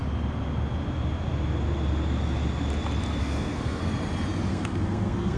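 Steady low rumble of road traffic, with a faint held whine and a few light clicks around the middle.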